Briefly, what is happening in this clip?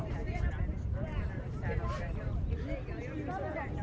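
Voices of players and spectators calling out and chattering across a softball field, not close to the microphone, over a low wind rumble on the microphone.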